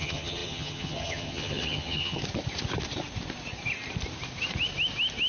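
A bird calling faintly: a few high notes, then a quick run of about six rising chirps near the end, over scattered faint taps.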